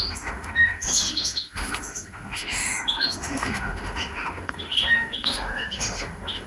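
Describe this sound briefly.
European goldfinches chirping.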